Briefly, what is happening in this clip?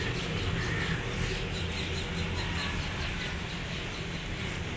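Steady low outdoor background rumble.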